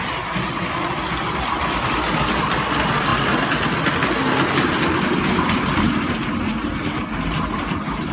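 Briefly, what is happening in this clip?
A motorised Lego train running on plastic track.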